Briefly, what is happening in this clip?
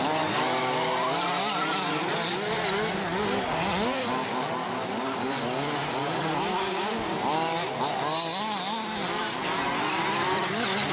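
Several large-scale RC off-road buggies racing, their small two-stroke petrol engines revving up and down over one another, with pitches that keep rising and falling.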